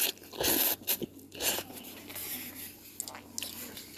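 Crinkling of an instant-noodle cup's foil lid and paper cup being handled: three short crunchy rustles in the first two seconds, the loudest a little under a second in.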